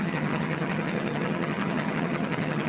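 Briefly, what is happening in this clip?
Web offset newspaper printing press running at production speed: a dense, steady mechanical clatter and hum from the units and folder.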